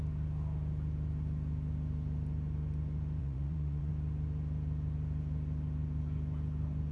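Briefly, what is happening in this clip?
Alexander Dennis Enviro 200 single-deck bus's diesel engine idling steadily while the bus stands at a stop, heard from inside the saloon.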